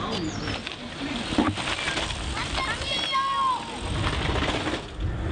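Indistinct voices over steady outdoor ambience, with a few short pitched calls about halfway through.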